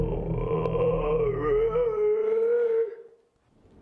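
A long, wavering, howl-like cry held near one pitch for about three seconds, over a low drone that stops a little past two seconds in. It then dies away into near silence.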